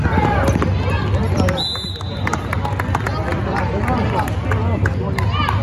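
Basketball being dribbled on a hardwood gym floor amid players' and spectators' voices, with a short referee's whistle blast about one and a half seconds in.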